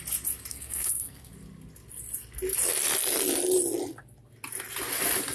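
Light clicking and rattling from a plastic baby walker and its tray toys as a baby handles them, with a louder noisy stretch about three seconds in.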